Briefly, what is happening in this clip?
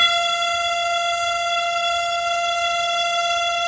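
Horn of a WAP-5 electric locomotive.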